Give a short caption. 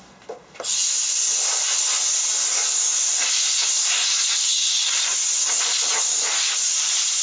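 Compressed air blowing from a blow gun on a rubber air hose.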